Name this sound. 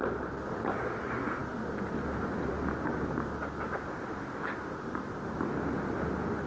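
tennis ball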